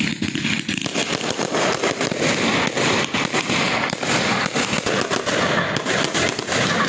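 Aerial fireworks bursting in rapid succession: a loud, continuous barrage of bangs and crackles running into one another.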